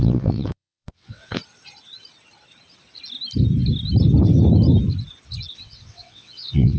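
Small birds chirping faintly and repeatedly in the background. A low rumble on the microphone cuts out about half a second in, comes back in a burst midway, and returns near the end.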